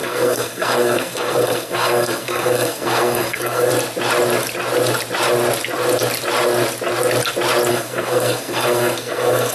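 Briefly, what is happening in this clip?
Electrolux Silent Control LAC12 top-load washer agitating a load of bedding and towels in its first rinse: water and wet laundry slosh in a steady, repeating back-and-forth rhythm.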